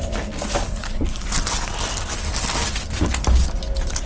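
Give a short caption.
Crinkling rustle of a graded comic slab being handled and covered.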